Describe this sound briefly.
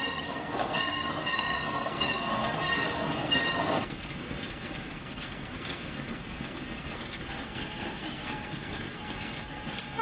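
Train running with wheels clicking over rail joints while its horn sounds repeatedly, ending in three loud, long blasts.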